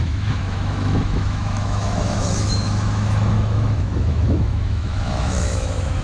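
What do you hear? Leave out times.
Auto-rickshaw's small engine running steadily as it drives through city traffic, its low hum rising and falling a little with the throttle, under a constant rush of road and traffic noise.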